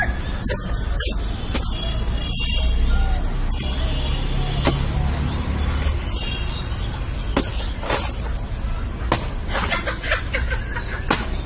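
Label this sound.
rooster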